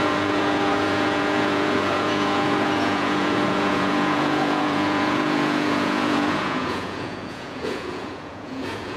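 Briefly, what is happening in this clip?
Multihead weigher and vertical form-fill-seal packing machine running. Irregular mechanical rattling and clatter.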